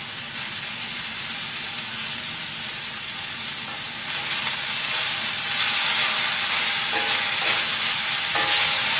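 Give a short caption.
Sliced red onions sizzling in hot coconut oil in a pan.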